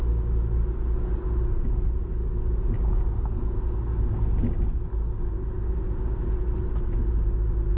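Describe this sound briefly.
Steady low rumble of a car driving through city traffic.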